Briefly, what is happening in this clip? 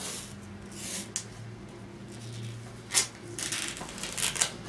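38 mm rigid sports tape being pulled off the roll and pressed onto an ankle in a series of short peeling pulls.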